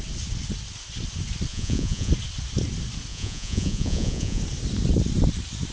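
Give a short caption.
Irregular low buffeting and rustling on a handheld phone microphone as it is carried through sugarcane.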